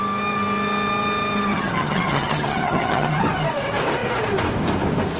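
Ford Focus RS WRC 07 rally car's turbocharged four-cylinder engine, heard from inside the car, held at a steady high pitch flat out. About two seconds in the steady note breaks off, and the engine pitch then falls and wanders back up as the car slows for a tight junction and pulls away.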